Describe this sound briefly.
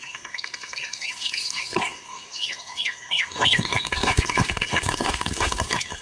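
Birds chirping and tweeting.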